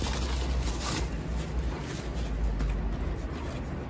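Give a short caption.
Plastic wrapping rustling and crinkling as a hot-air tool handle is unwrapped by hand.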